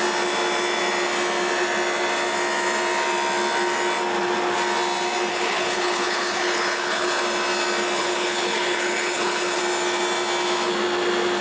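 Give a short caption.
A woodworking power tool running steadily and cutting wood, a continuous even machine noise with a steady hum.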